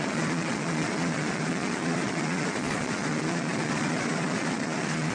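Boat engine running steadily: a constant low hum under an even hiss.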